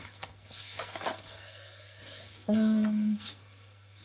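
A woman's short, level 'hmm' hum lasting under a second, a little past halfway, after faint rustling and light clicks about a second in. A low steady electrical hum runs underneath.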